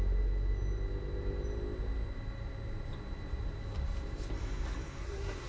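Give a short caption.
Uijeongbu Light Rail VAL train heard from inside the car as it runs along the elevated guideway on rubber tyres: a steady low rumble.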